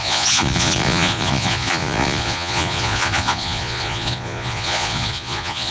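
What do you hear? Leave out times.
Two Beyblade Burst QuadDrive spinning tops battling in a plastic stadium: a loud scraping whir of their tips on the floor with rapid clacks as they collide.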